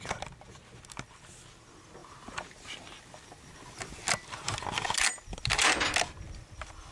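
The echo of a rifle shot fading away at the start, then scattered clicks and short rustling bursts, the loudest about four and five and a half seconds in.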